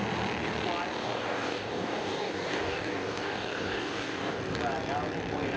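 A pack of Bandolero race cars running together, their small engines making a steady, continuous drone as the field races through the turns, with a faint voice over it.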